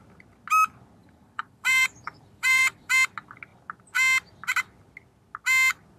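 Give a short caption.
A Power Probe II circuit tester beeping each time its tip touches a fuse terminal that has power: a long string of short, high beeps, often two in quick succession as both sides of a good fuse are checked.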